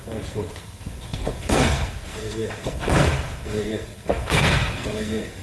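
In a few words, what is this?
impact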